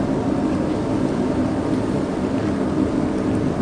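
A steady low background hum with no distinct events, just a couple of faint ticks.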